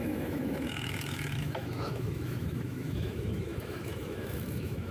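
Wind rushing over the microphone and tyre noise on wet asphalt from a bicycle rolling along, a steady low rumble with one short click a little under two seconds in.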